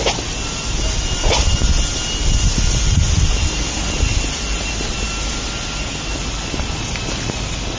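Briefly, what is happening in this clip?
Outdoor background noise with faint, irregular footsteps on a paved path.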